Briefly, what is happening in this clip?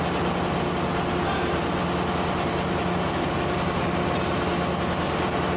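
Steady drone of running engine-room machinery aboard a ship: a constant low hum with a few steady tones over it, unchanging throughout.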